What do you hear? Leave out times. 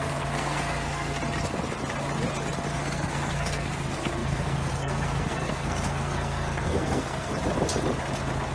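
Compact tracked trencher running steadily as its digging chain cuts a trench through soil, with a thin steady whine over the engine.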